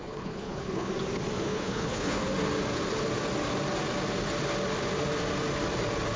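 Automatic car wash machinery running around the car, heard from inside the cabin: a steady rushing noise with a mechanical hum that builds over the first couple of seconds and then holds.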